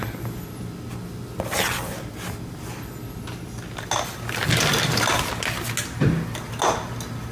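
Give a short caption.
Scattered light clicks and clatter of hard plastic: a snap-together polystyrene test tube rack and clear plastic test tubes being handled and set into place, with some rustling of a plastic bag.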